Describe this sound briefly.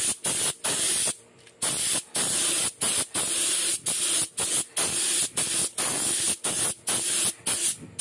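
A gravity-feed compressed-air spray gun hissing as it sprays paint onto a brake drum.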